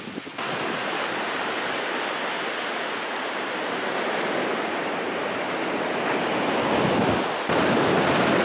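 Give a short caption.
Ocean surf breaking and washing up the beach, with wind on the microphone.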